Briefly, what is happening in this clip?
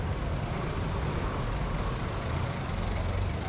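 Busy street traffic, with motorcycle and car engines running and passing in a steady low rumble.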